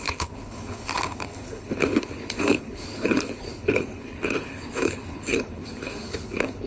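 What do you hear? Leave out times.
A mouthful of white chalk being bitten and chewed close to the microphone.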